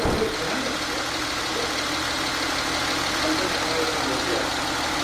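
Hyundai Veracruz engine idling steadily, running to circulate an engine-oil flush through the engine.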